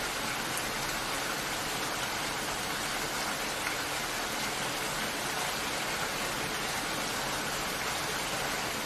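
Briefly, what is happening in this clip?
Steady rainfall: an even, unbroken hiss of rain, with no thunder or separate drops standing out.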